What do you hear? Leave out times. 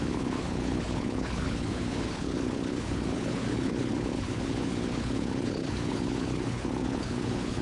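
A young dilute calico munchkin kitten purring steadily and continuously, close up, while being stroked.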